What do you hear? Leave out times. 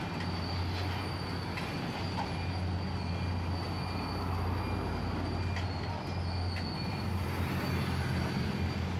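High-reach demolition excavator working on a building: a steady low engine hum with a thin, high-pitched squeal running over it, and scattered knocks and clatter of concrete and steel being torn down.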